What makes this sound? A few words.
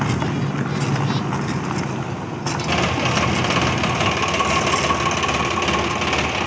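tractor engine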